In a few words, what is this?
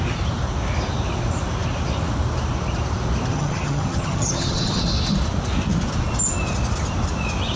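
bird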